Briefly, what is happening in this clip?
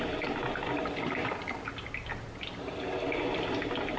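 Drip coffee maker brewing.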